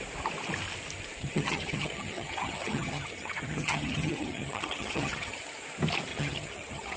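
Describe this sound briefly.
Rowing boat under way.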